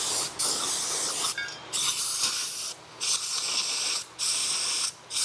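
Compressed-air blow gun on an air hose giving a series of short hissing blasts, about one a second, blowing concrete dust and chips out of freshly drilled anchor holes in a concrete slab.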